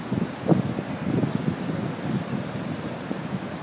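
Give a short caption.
Wind gusting across the microphone in uneven blasts over a steady rushing noise.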